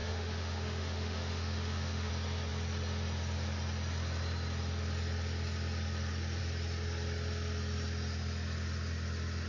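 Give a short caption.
An engine running with a steady low hum.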